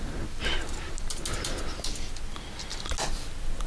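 Typing on a computer keyboard: irregular key clicks, with one louder keystroke a little after three seconds in.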